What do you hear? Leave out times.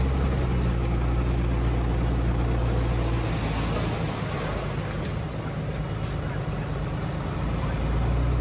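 Komatsu D20P bulldozer's diesel engine running under load as the dozer works, its note shifting in pitch a few times.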